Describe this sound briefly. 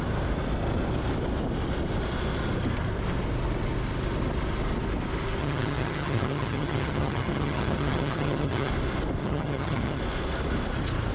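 Honda Super Cub C125's single-cylinder four-stroke engine running while riding.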